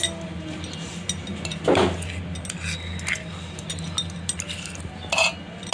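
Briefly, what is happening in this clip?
Steel spoon scraping and clinking against a steel bowl and the rim of a steel pot as sticky jaggery is scraped out. Scattered clinks.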